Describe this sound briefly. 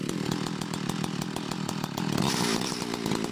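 A freshly repaired Ridgid 850-21AV two-stroke chainsaw idling.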